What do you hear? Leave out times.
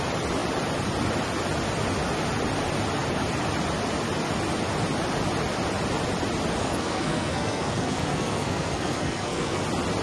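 Rushing river water.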